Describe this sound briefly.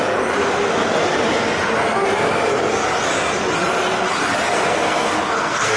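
Radio-controlled cars driving around an indoor hall track: steady running and tyre noise, with motor whines that rise and fall a few times as they speed up and slow down, echoing in the large hall.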